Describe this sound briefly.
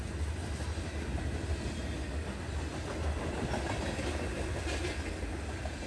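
Freight train of covered hopper cars rolling past, steel wheels rumbling and clattering on the rails.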